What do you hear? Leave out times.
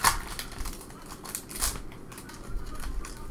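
Foil trading card pack being torn open and crinkled by hand, a few sharp crackles standing out from the rustling.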